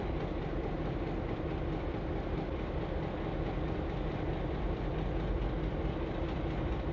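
Diesel engine of a Y class shunting locomotive idling, a steady low rumble with an even hum.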